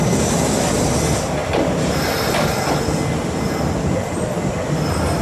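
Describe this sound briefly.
Electric commuter train at a platform with a low steady rumble.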